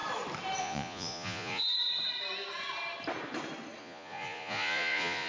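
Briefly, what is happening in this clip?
Basketball dribbling on a hardwood gym floor while players, coaches and spectators shout and call out, all echoing in a large gym.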